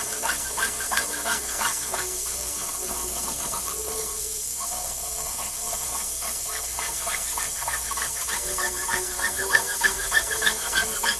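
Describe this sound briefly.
Jeweller's saw blade cutting a metal monogram pendant on a bench pin.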